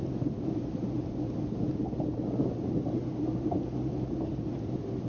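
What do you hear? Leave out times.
Motorboat engine running steadily at slow speed, a constant low drone.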